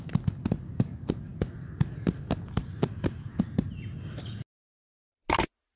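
Hands patting and slapping a bed of dry, crumbly sand-cement mix: a quick run of soft slaps, about four a second, that stops abruptly a little before four and a half seconds in. Near the end comes one short, loud click.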